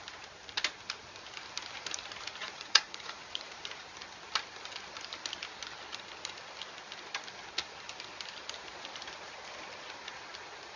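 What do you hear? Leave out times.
H0-scale model passenger coaches rolling along the track, their metal wheels clicking irregularly over rail joints and points above a faint rolling hiss.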